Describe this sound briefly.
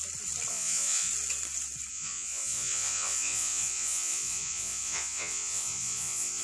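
Sliced onion, ginger, garlic, chili and lemongrass sautéing in a little hot oil in a stainless steel pot: a steady frying sizzle with a few faint clicks.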